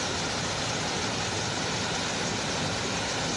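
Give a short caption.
Floodwater rushing over a concrete dam spillway: a loud, steady roar whose tone slowly shifts.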